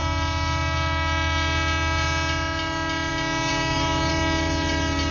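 A toy train's horn sound, one long steady note that begins at once and is held throughout, over a low running rumble from the battery toy steam locomotive on plastic track.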